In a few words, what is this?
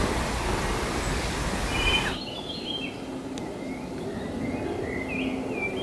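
birds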